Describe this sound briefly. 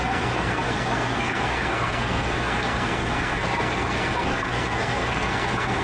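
Steady hiss with a constant low hum: the recording's background noise, played back sped up.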